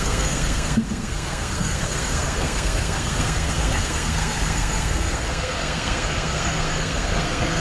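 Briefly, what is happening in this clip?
Steady rushing background noise over a low hum.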